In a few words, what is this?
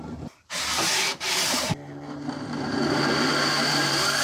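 power saw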